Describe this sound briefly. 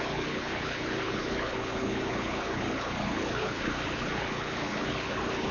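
A Landa MHC portable hot-water pressure washer running steadily: its gas engine drones under the hiss of a high-pressure water jet spraying from the wand onto the floor.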